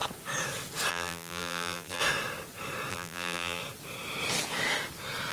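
A person breathing quickly and heavily close to the microphone, in short even breaths a little under two a second.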